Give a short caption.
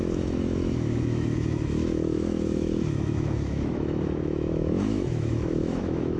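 Off-road dirt bike's single-cylinder engine being ridden hard, its revs rising and falling over and over as the throttle opens and closes.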